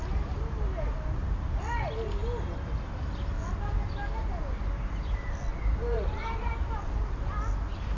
the overgrown gardens alongside S-Bahn / mobile concrete factory are abandoned since a few years, due to the construction of the A100 motorway, which most probably starts soon. however, there seem to live families in the shacks, a woman is washing cloth, children are playing in the green. i could not identify their language.
(Sony PCM D50, DPA4060)
Berlin, Deutschland, European Union, 7 July 2013, ~18:00